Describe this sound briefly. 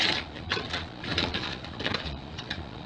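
A flour bag rustling in bursts as flour is tipped into an empty stainless-steel stand-mixer bowl, with scattered light clicks and knocks from handling, over a faint steady hum.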